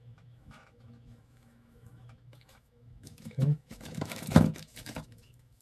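Trading cards being handled close to the microphone: soft scattered taps and clicks, then a brief loud rustle about four seconds in.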